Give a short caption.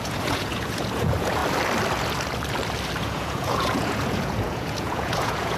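Sea water sloshing and lapping around the stern steps of a boat, a steady wash with small irregular splashes.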